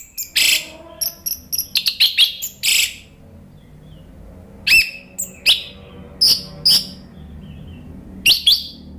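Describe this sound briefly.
Orange-headed thrush singing in full voice.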